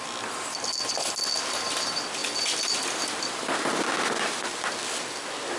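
Pug puppy moving about on a hardwood floor: scattered clicks and scuffs, with a short burst of scrabbling about three and a half seconds in.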